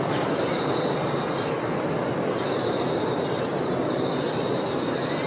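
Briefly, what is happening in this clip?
Outdoor ambience of insects chirping in a steady pulsing trill, with a few short bird chirps later on over a constant background wash.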